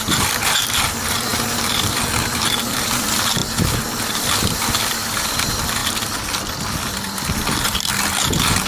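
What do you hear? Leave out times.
Outdoor ambience with a steady low hum of an idling vehicle engine, with scattered light knocks and taps.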